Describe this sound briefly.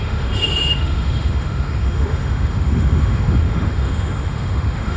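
Steady engine and road rumble heard from inside a moving bus in slow roadway traffic, with a few brief, faint high-pitched tones.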